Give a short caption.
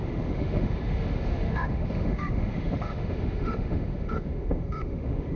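Loud wind buffeting the microphone in paraglider flight, over a paragliding variometer's string of short climb beeps whose pitch shifts a little from beep to beep, signalling lift while thermalling.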